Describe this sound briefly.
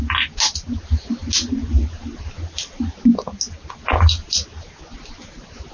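Scattered light clicks and taps of hands working at a kitchen counter, as dry egg noodles go into a steel saucepan of water and tubes of food-colouring gel are handled and squeezed over them. One click late on is sharper than the rest.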